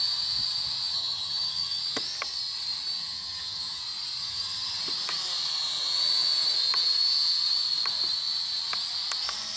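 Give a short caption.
Small quadcopter drone hovering.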